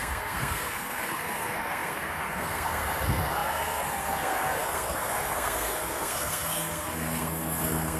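Dense multi-lane expressway traffic passing below: a steady rush of tyres and engines. A low steady hum joins about six and a half seconds in.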